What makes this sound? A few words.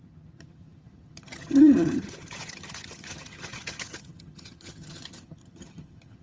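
wrapping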